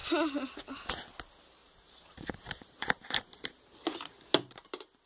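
Handling noise from a phone camera being moved around and gripped: a string of separate knocks and rubs against the microphone.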